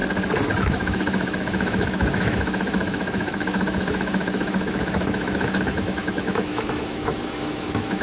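A steady low hum from a running appliance, with a few faint clicks and taps; the hum fades out about six and a half seconds in.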